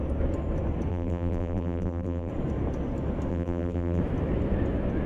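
Steady wind rush on the microphone over a Hero Xtreme 160R motorcycle's single-cylinder engine, riding at road speed.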